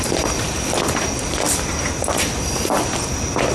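Footsteps of people walking at an unhurried pace, a step about every half to two-thirds of a second.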